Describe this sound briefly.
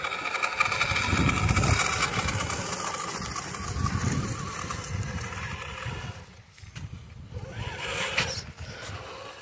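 Radio-controlled scale crawler truck driving while towing a boat trailer.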